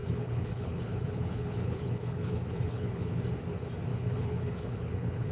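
A steady low mechanical hum with a faint higher tone above it, even throughout.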